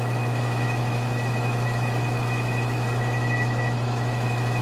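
Metal lathe running with a steady low hum and a steady high whine while a cutting tool takes a slow finishing cut at a rifle barrel's muzzle. The tool is fed out very slowly to leave a smooth finish.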